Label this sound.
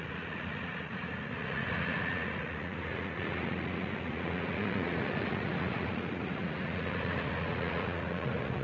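aircraft engine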